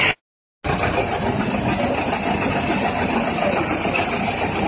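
An engine running steadily at idle. The audio drops out to silence for about half a second near the start, then the idling resumes.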